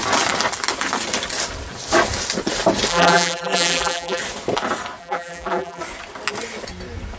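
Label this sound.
truck unloading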